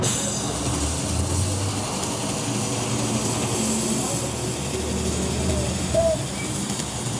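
Ronch handheld laser welder running a weld bead on steel plate: a steady hiss that switches on a fraction of a second in and holds evenly as the bead is laid.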